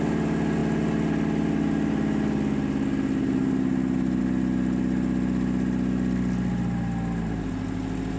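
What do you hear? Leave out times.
Turbocharged 16-valve Volvo redblock four-cylinder running on E85, fast-idling just after a cold start in freezing air.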